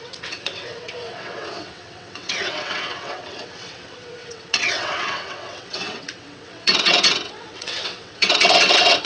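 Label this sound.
ladle stirring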